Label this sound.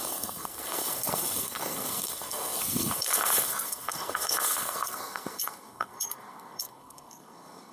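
rustling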